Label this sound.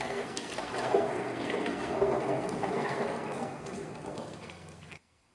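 oil pouring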